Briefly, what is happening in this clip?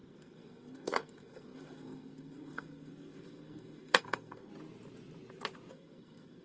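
A few sharp clicks and clinks of small tools and plug parts being handled while a power cord's plug is swapped.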